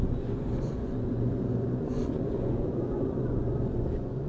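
A vehicle engine running steadily with a low rumble, with a single knock right at the start.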